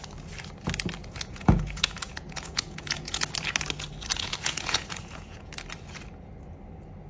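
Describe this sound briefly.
Clear plastic packaging bag crinkling and rustling as it is handled.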